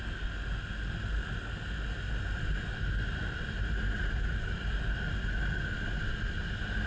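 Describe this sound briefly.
Kawasaki D-Tracker 250's single-cylinder four-stroke engine pulling away and speeding up.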